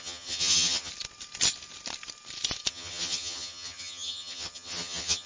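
Scattered clicks, clinks and knocks of metal hardware and hand tools as bed-cover clamps are fitted in a pickup's bed, with a couple of brief scraping rustles.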